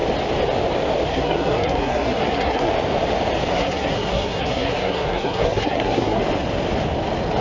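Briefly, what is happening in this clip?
9 hp racing kart engine running hard through a lap, heard from on board as a loud, steady, dense engine noise.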